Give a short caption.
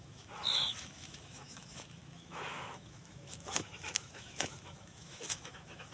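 A dog snuffling with its nose in a hole in the ground: two short rushes of breath.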